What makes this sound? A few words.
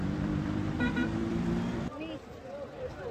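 car horn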